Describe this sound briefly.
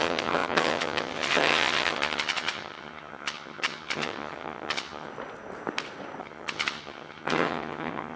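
Fireworks going off: many firecrackers and rockets bang and crackle in quick, irregular succession, with a few louder single bangs.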